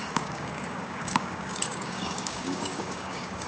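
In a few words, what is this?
taps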